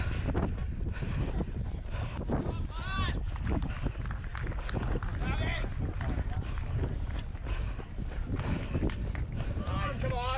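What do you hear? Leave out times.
Sound of a runner carrying a camera mid-run: a steady low rumble of wind and movement on the microphone, with footfalls.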